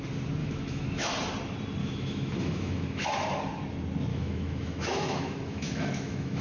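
Labrador sniffing at a backpack and a suitcase: three short breathy huffs about two seconds apart, over a low steady hum.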